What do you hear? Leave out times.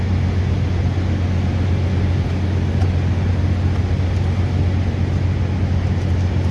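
Steady low drone of a ship's machinery, a deep constant hum.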